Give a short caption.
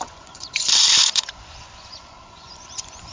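A handful of pearls dropped onto a mussel shell.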